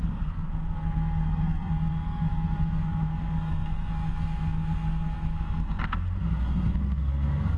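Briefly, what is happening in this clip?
SeaRey amphibian's pusher engine running steadily as the seaplane taxis on the water.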